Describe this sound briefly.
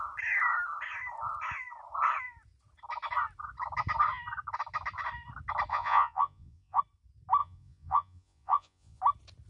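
White-breasted waterhen (ruak-ruak) calls played as a lure through a small horn loudspeaker.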